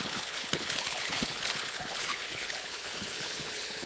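Footsteps crunching through deep snow, with dry branches rustling and snapping as an armful of firewood is carried; many small irregular cracks over a steady hiss.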